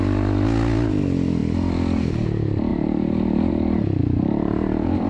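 Honda CRF300L's single-cylinder four-stroke engine running under load on a rocky climb, its revs dropping about halfway through and rising again near the end as the throttle changes.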